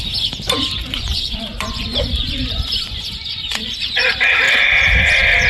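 A rooster crowing: one long, hoarse crow that begins about four seconds in and is the loudest sound.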